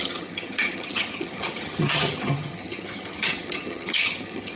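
Close-miked eating sounds: wet mouth and chewing smacks and the light clicks of a fork against a plate, about half a dozen short sharp sounds spread through a quiet background.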